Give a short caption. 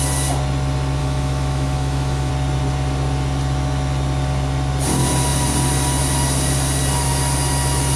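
Steady machine hum and whine made of several held tones.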